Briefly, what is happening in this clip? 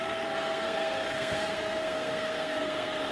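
Steady machine hum and hiss of running laboratory equipment, with a few faint steady tones and no sudden events.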